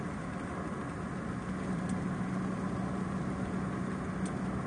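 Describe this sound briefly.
Car engine and tyre noise heard from inside the cabin while driving, a steady drone with a low hum that holds throughout.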